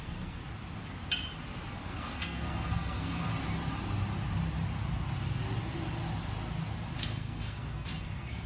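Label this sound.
engine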